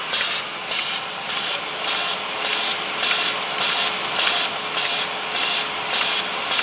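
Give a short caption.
Fully automatic hard capsule filling machine running.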